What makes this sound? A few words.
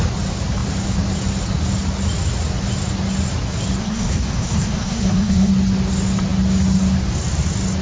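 insect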